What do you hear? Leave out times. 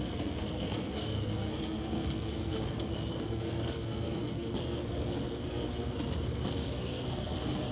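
A train rolling on rails: a steady rumble and hiss with faint scattered clicks and a faint drifting tone.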